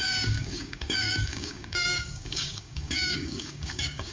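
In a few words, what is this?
espresso maker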